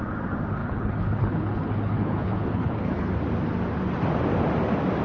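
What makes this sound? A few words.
background noise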